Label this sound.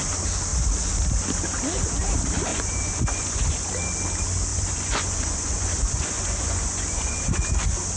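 insects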